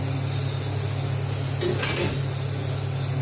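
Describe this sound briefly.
Pots and utensils knocking and clattering on a gas stove top over a steady low hum.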